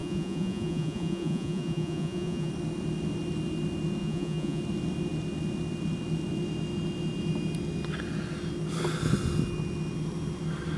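A stuck car horn sounding nonstop from a flooded car, heard through a closed window as a steady drone. A brief bump about nine seconds in.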